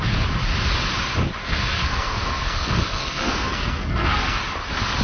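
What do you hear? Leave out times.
Skis hissing through fresh snow, with wind rushing on the microphone.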